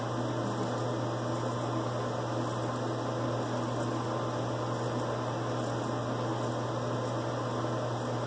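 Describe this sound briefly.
Steady low hum with an even hiss. Faint scraping of a vintage Sheffield straight razor shaving stubble on the upper lip comes through now and then.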